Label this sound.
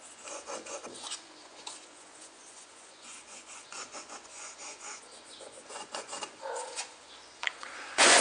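hand saw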